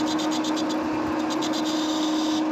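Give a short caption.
Centre lathe running at 500 rpm with a steady hum while a turning tool, hand-fed on the swivelled compound slide, cuts a taper on the spinning workpiece.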